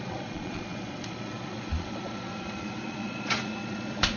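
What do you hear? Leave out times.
Steady low electrical hum from bench equipment, with a faint thin whine above it and a handful of light clicks and taps.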